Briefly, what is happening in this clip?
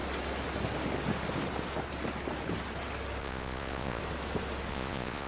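Wind and sea water washing around boats lying alongside each other, over a low, steady engine hum, with a few light knocks of people and gear moving on the longboat's deck.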